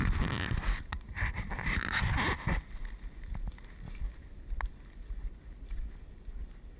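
Rubbing and scraping against a head-mounted GoPro camera for about three seconds, then much quieter with a couple of faint ticks.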